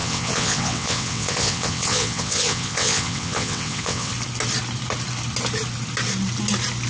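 Metal ladle stirring and scraping in a wok of sizzling food: sharp, irregular clanks of metal on metal, about two or three a second, over a steady frying hiss.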